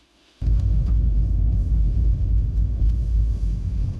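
A moment of near silence, then a loud low rumble starts about half a second in and carries on unevenly, with no clear pitch.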